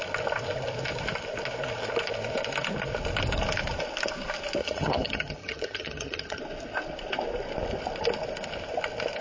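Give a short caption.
Underwater ambience picked up by a GoPro in its housing beneath a pier: a constant crackle of small clicks over a steady hum, with low surges of moving water swelling and fading a few times.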